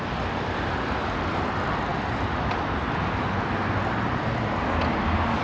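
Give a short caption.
Steady rushing noise of riding a bicycle on a road: wind across the microphone and tyres rolling on tarmac, with a low rumble coming and going underneath.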